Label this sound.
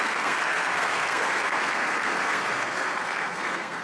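audience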